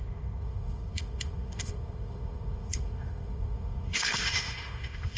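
Byrna CO2-powered less-lethal launcher shooting: a few sharp clicks, then a louder cluster of pops with a brief hiss after it about four seconds in, and one more click near the end.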